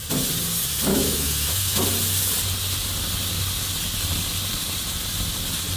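Raw ground-beef burger patties sizzling on a hot grill grate: a steady hiss that steps up a little under half a second in as the meat goes on. The patties are wet meat, defrosted from frozen, full of liquid.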